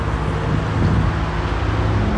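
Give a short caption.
V/Line N-class diesel-electric locomotive approaching with its carriages.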